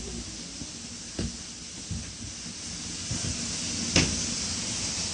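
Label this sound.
room noise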